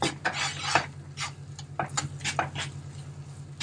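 Wooden spoon stirring and scraping flour toasting in butter in a frying pan, with irregular clicks and scrapes of the spoon against the pan.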